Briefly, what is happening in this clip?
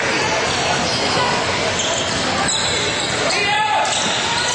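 Basketball game sound on an indoor hardwood court: a ball bouncing, with players' and spectators' voices calling out, in a large echoing gym.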